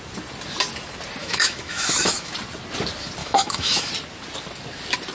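Scattered clinks and taps of spoons and food on steel plates and bowls during a meal, a few seconds apart, the sharpest clink about three seconds in.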